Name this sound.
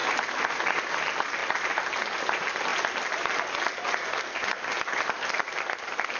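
applause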